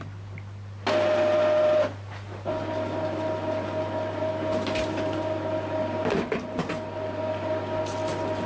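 Epson XP-3200 inkjet printer running its ink initialization, the first ink charge after new cartridges. Its motor whirs loudly for about a second, then after a short pause runs on with a steady whine, with a sharp click a little past five and a half seconds in.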